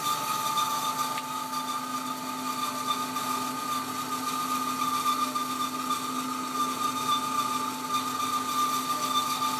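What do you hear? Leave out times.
Bomar Individual 510/330 GA horizontal metal-cutting bandsaw running, its blade sawing through a clamped metal round bar with a steady whine over a hiss.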